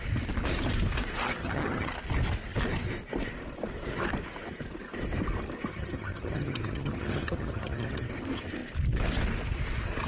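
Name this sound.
mountain bike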